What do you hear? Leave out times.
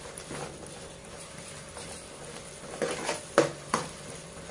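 Perforated metal spoon stirring chopped vegetables in a large metal pot, with scrapes and clinks against the pot.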